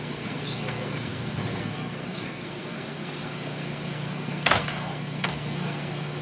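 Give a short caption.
Steady low hum of running coin-op laundry machines.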